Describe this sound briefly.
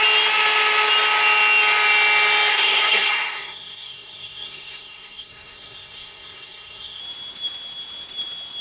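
CNC router spindle running steadily as a 1/4-inch flat end mill cuts a pocket in bamboo plywood, a steady whine of several tones.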